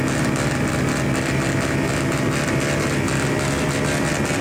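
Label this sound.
motorcycle engine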